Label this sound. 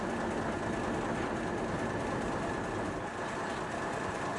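train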